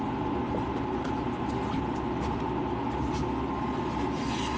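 Items being rummaged in a bag and a wooden cutting board lifted out: one sharp click about a second in, a few light ticks, and rubbing near the end, over a steady hum.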